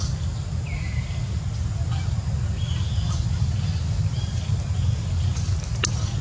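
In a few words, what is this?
chirps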